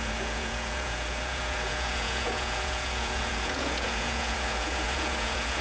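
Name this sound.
toy motor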